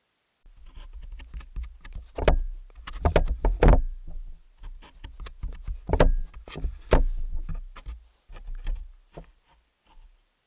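A badger examining the wildlife camera up close: a run of knocks, scrapes and rubbing bumps on the camera's body, with a heavy low rumble. It starts about half a second in and dies away near the end.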